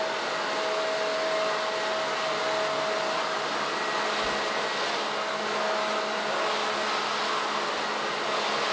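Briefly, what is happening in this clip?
Corded electric leaf blower running steadily: a rush of air with a steady whine through it, blowing out a ceiling light fixture.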